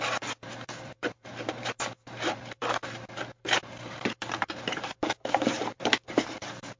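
Irregular rubbing and scraping of something being handled by hand, in short stretches broken by brief silences.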